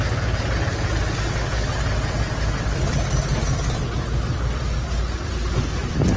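Motor vehicle engine running steadily while driving, a low even rumble, with a brief thump about six seconds in.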